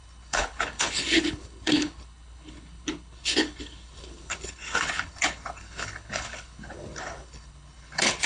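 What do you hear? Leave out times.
Upright vacuum being handled.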